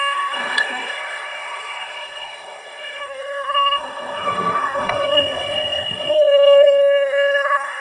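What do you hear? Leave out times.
Hobbyking Sonic 64's 64 mm electric ducted fan whining at a steady high pitch just after a hand launch.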